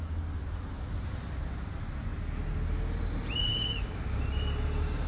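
Steady road-traffic rumble of cars passing on a busy street, with a short high-pitched whistle about three and a half seconds in.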